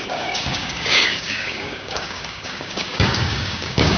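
Indoor football on a hard sports-hall floor: a run of quick footsteps and ball taps, with a sharper knock just after three seconds in.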